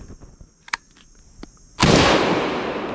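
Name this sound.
shotgun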